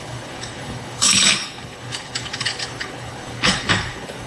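Hand-cranked bead roller working the end of a metal pipe: the crank and gears click, the pipe clanks and rings about a second in, and two sharp metal knocks come near the end as the pipe is freed from the rollers.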